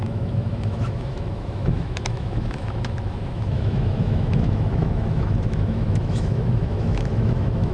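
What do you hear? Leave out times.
Steady engine and tyre rumble of a car on a wet road, heard from inside the cabin.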